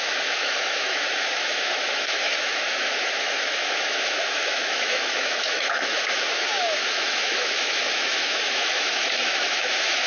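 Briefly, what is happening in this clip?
Rocky forest stream rushing steadily over boulders and small falls.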